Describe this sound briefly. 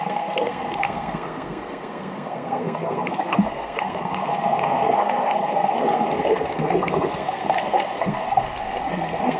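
Underwater recording of scuba breathing: gurgling, rumbling bubbles from exhaled breath.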